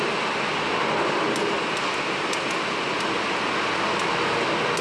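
Twin rear-mounted GE CF34 turbofans of a Bombardier CRJ900 regional jet running as the jet begins its takeoff: a steady rushing jet noise with a faint hum in it.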